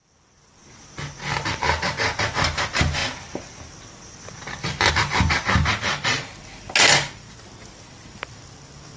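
Kitchen knife sawing back and forth through small aubergines over a metal tray, in two runs of quick rasping strokes. About seven seconds in there is one louder sharp clack, which fits the knife being laid down on the tray.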